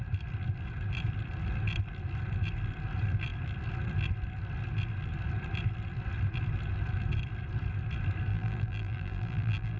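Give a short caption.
Wind rushing over the microphone of a camera mounted on a road bicycle at riding speed: a loud, steady low rumble with tyre and road noise.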